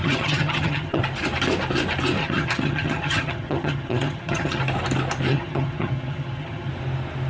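Spatula stirring and scraping cake batter around a bowl as flour is mixed in, with a few sharper knocks against the bowl about a second in and twice around three and a half seconds in. A low, evenly pulsing hum runs underneath.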